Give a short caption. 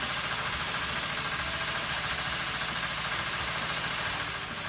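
A 3600 psi diesel pressure-washer pump running steadily, with the hiss of its high-pressure water jet blasting moss off roof tiles through a telescopic lance.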